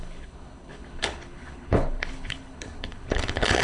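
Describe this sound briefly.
A deck of tarot cards being shuffled by hand.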